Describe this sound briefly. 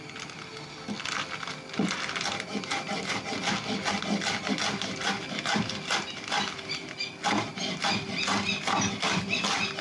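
Kitchen knife slicing a bundle of Swiss chard leaves on a wooden cutting board.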